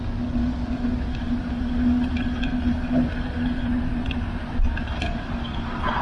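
Bicycle riding along a wet asphalt path: a steady hum and low wind rumble, with a sharp knock about four and a half seconds in as the bike goes over a bump. Near the end the hiss of car tyres on the wet road swells.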